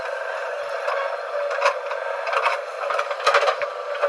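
JCB 3DX backhoe loader's diesel engine running steadily, with a series of sharp knocks and clanks as the backhoe arm and bucket swing down and dig into the soil, the loudest cluster about three and a half seconds in.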